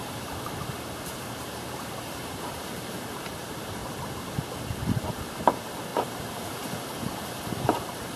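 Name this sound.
paintbrush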